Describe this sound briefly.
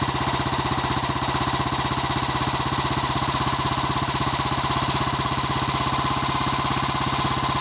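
1967 BSA 350 single-cylinder motorcycle engine idling at a fast, steady tickover.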